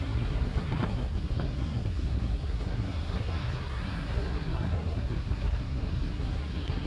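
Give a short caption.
Steady, loud rush of wind buffeting the microphone and water spraying off the side of a speeding river water taxi.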